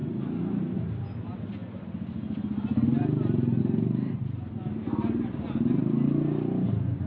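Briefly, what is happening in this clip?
A motorcycle engine running close by.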